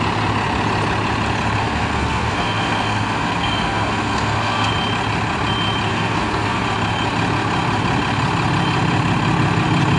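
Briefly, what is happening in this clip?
Freightliner FL70's Cummins ISB 5.9 L inline-six diesel idling steadily.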